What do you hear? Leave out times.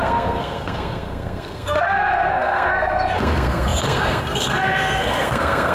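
Basketball game sounds in a sports hall: the ball bouncing on the court amid players' voices calling out, with short high squeaks.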